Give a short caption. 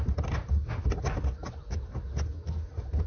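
Hand-handling sounds behind a plastic car dashboard panel: irregular clicks, knocks and rustling as a 12 V cigarette-lighter outlet is fitted and its locking piece secured.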